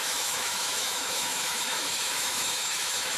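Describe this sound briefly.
ATR 72 turboprop engine running on the ground: a steady, loud turbine whine with high-pitched tones over a constant rush of air.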